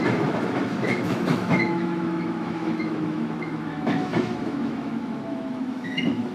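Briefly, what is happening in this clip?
Running sound of a JR Kyushu 103 series electric train heard from inside its motor car, KuMoHa 103-1514: a steady motor and gear hum under rail noise, with the wheels clicking over rail joints several times. The sound grows gradually a little quieter.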